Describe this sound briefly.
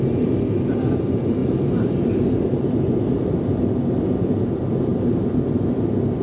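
Steady roar inside the cabin of a twin-engine jet airliner climbing after takeoff: engine and airflow noise heard from a window seat, with a faint steady whine above it.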